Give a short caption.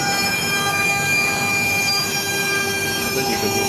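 CNC router spindle running with a steady whine as the bit carves a wooden relief, cutting in passes a quarter millimetre apart.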